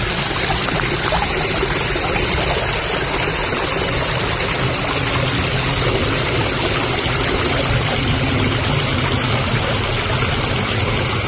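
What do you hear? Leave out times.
A shallow creek trickling and running steadily.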